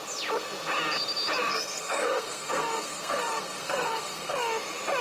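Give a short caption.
Homemade regenerative shortwave receiver in self-oscillating mode, its loudspeaker giving static and beat-note whistles as it is tuned across SSB and CW signals.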